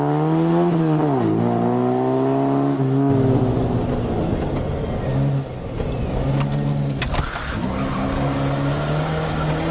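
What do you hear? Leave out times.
Fiat 131 rally car's engine revving hard and dropping back through gear changes, with a deep rumble heard from inside the cabin.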